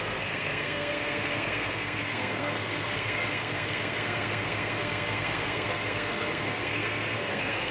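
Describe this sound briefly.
Fire truck engine running steadily to power the aerial ladder: a loud, constant mechanical drone with a faint steady whine over it.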